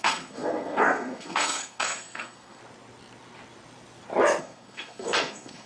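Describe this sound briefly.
Dog barking.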